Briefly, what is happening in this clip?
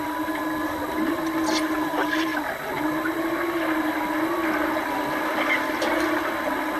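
Underwater sound in a pool: a steady droning hum with a slightly wavering pitch, with a few sharp clicks and knocks scattered through it.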